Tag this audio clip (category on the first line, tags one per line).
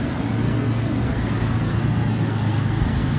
Sound effects > Vehicles
auto
car
city
field-recording
street
traffic